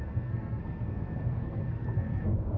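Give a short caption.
A car driving at highway speed on an interstate: steady low tyre and road rumble with engine noise.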